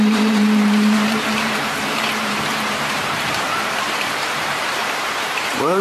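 A male reciter's long held note of Qur'an recitation fades out in the first second and a half. Steady, fairly faint rain fills the pause, and the voice comes back with a rising note just before the end.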